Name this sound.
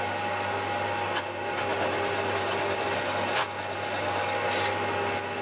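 milling machine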